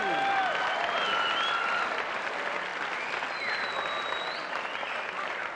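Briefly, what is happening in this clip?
Live audience applauding and laughing after a punchline, with individual voices rising out of the crowd noise.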